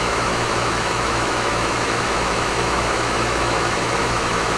Sound effects > Other mechanisms, engines, machines
MACHFan-Blue Snowball Microphone, MCU Large, Turn On, Run, Off Nicholas Judy TDC
A large fan turning on, running and turning off.